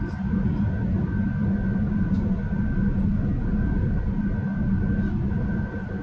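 Electric commuter train running on the rails, heard as a steady low rumble with a constant hum of several even tones on top.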